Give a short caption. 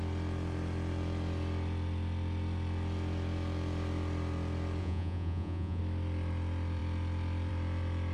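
Four-stroke outboard motor running steadily at a constant throttle, driving an inflatable boat through the water.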